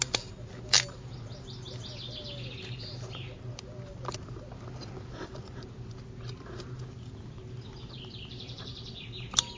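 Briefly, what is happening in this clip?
Hand crimping tool clicking as its jaws squeeze a new terminal onto a wire.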